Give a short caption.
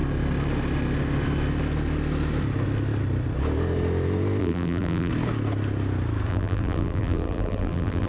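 Sport quad's single-cylinder four-stroke engine running while being ridden, its pitch stepping up and down several times as the throttle opens and closes.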